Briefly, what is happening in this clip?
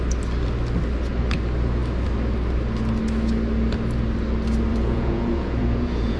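Scattered small clicks and taps of a hand screwdriver and metal parts being worked on a power antenna motor assembly.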